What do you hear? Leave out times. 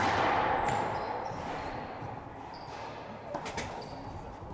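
Racquetball rally in a walled court.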